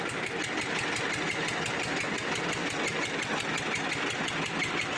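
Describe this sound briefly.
Engine running steadily with a rapid, even beat while a steel wire rope hoists a tube-well pipe up out of the borehole.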